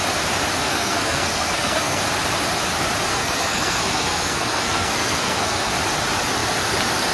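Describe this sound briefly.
Steady rush of a shallow mountain stream running over stones.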